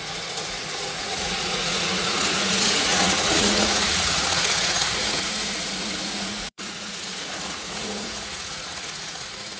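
Vintage Märklin model trains running on metal track: a rushing rolling noise with a steady low motor hum swells as a train comes close, then eases off. There is a sudden brief break about two-thirds through, and the quieter running sound continues after it.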